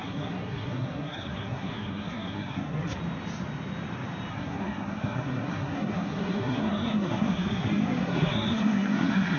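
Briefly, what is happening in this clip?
Four-engine Boeing 747SP jet on landing approach, its Pratt & Whitney JT9D turbofans running at approach power.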